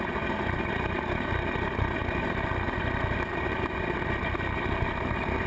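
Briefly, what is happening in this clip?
Kubota tractor engine running steadily under load, powering a rotary cutter (bush hog) mowing grass, a steady mechanical drone.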